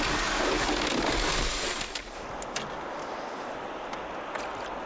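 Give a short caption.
Water washing and lapping against a canoe hull on open water, with wind.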